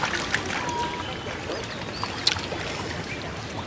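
Water splashing and trickling, with a few short high chirps from small birds.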